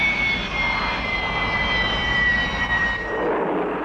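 Harrier's Rolls-Royce Pegasus jet engine whining with a rush of jet noise, the whine falling slowly and steadily in pitch as the engine runs down with the jet rolling out after a rolling vertical landing. The whine fades out near the end.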